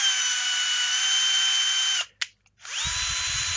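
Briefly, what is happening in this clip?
Cordless drill turning a tapping bit to cut threads into cast epoxy resin.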